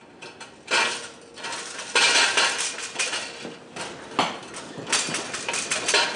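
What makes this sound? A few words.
copper tube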